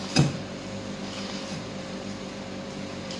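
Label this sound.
spoon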